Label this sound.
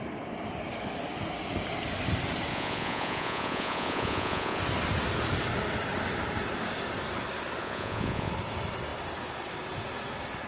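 water slide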